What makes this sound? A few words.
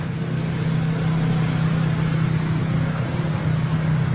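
vehicle engine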